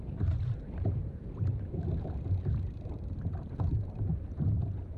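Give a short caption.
Wind buffeting the microphone over water slapping against the hull of a sit-on-top kayak: a restless low rumble with scattered small knocks and splashes.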